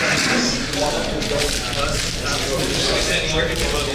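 Several people talking at once in a large room, with a steady low background rumble.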